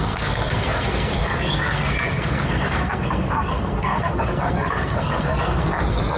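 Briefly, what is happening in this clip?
A Greater Swiss Mountain Dog moving about close by on a dirt woodland path, with scattered short clicks and rustles of footsteps.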